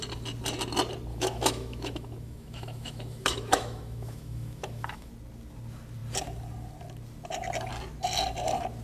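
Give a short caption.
Metal mandrel mount of a laser tracker being screwed by hand onto a threaded 3.5-inch metal ring: irregular metal-on-metal scrapes and light clicks as the threads turn and the handles knock.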